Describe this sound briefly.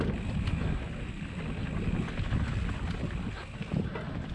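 Wind buffeting a GoPro Hero 7's microphone over the low rumble of a mountain bike rolling along a dirt trail, with scattered sharp clicks and knocks from the bike.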